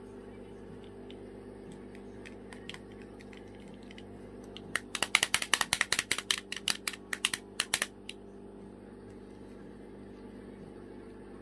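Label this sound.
clapper toy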